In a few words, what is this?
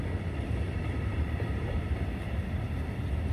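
freight train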